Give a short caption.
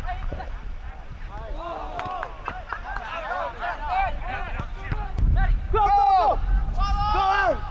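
Shouts and calls from players and the sideline carrying across a soccer pitch.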